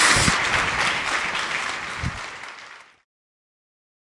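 An audience applauding, the clapping fading out and ending about three seconds in.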